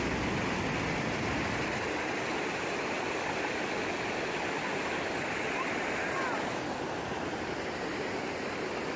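Fast-flowing Niagara River water rushing and breaking against a rocky shore: a steady, even rush that eases slightly in the second half.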